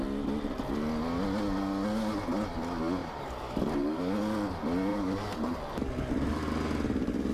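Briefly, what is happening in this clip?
Dirt bike engines revving hard on steep off-road climbs, the pitch rising and falling again and again with the throttle.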